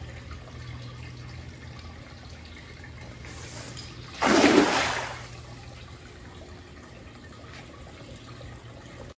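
A six-foot cast net lands on a swimming pool's surface with one short, loud splash about four and a half seconds in. Underneath, a steady trickle of water spilling from a spa into the pool.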